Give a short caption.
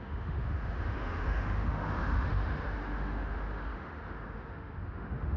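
Street ambience: a steady rush of passing road traffic with a low rumble and wind buffeting the microphone.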